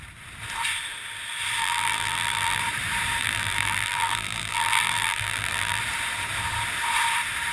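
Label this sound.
wind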